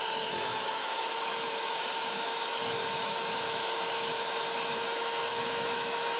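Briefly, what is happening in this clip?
Electric drill with a long drill bit drilling through timber battens.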